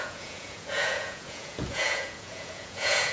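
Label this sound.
breathing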